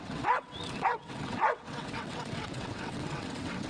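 Bulldog barking four times in quick succession, about half a second apart, each bark sweeping up in pitch, while trotting on a dog treadmill; the barking stops about two seconds in, leaving steady background noise.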